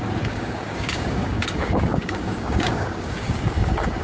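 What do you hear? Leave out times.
Sandstorm wind blowing hard in surging gusts and buffeting the phone's microphone.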